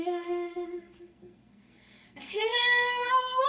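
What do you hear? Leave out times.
A woman singing a ballad unaccompanied: a held note trails off, a short pause follows.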